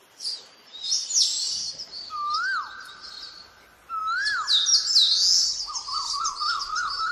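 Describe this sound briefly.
Several birds chirping and singing, a dense run of quick high calls.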